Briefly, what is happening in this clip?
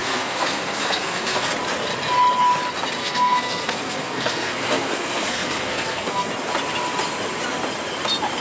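Narrow-gauge wooden passenger carriages rolling past on a curve: a steady rumble of wheels with clicks over the rail joints, and several brief high squeals from the wheel flanges.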